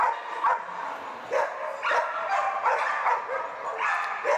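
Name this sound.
dog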